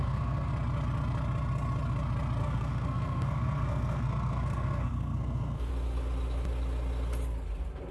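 Yanmar marine diesel inboard of a fishing boat idling, its wet exhaust pulsing water out of the outlet at the waterline with a steady beat. About two-thirds through the sound turns to a deeper hum, and near the end the engine winds down and stops as the key is switched off.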